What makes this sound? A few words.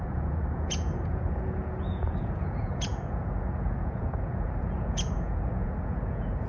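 bird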